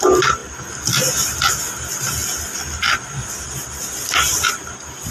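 Knife slicing fried chicken liver on a plastic cutting board: about six sharp, irregular taps of the blade striking the board, the loudest about half a second in.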